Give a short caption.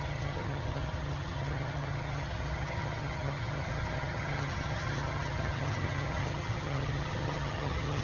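Heavy diesel engine of an earthmoving machine running steadily, with an even, regular low pulsing.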